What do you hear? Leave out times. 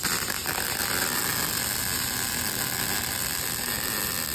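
Miller RMD (modified short-circuit MIG) welding arc running the root pass on a bevelled steel pipe joint.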